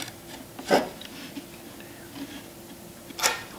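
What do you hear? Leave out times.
Rear amplifier panel of a Presonus R65 studio monitor being worked loose from its MDF cabinet by hand: several knocks, clicks and scrapes.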